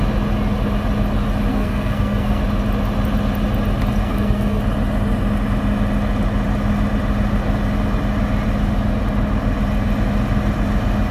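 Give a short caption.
Crane truck's diesel engine running at a steady speed to drive the knuckle-boom crane's hydraulics, giving a constant low hum that does not change.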